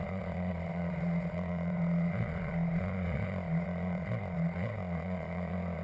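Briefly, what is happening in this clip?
Dirt bike's single-cylinder engine running under way on a trail, heard from the bike itself. Its pitch rises and falls with the throttle, with several brief dips as the rider rolls off and gets back on the gas.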